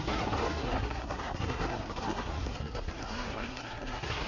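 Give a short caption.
Mountain bike riding down a rocky trail: heavy wind rumble on the camera's microphone, with tyres crunching over loose rock and the bike rattling over the bumps.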